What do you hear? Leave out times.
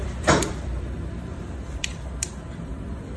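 A handheld plastic flashlight lantern being handled, its switch clicking sharply several times, mostly in quick press-and-release pairs.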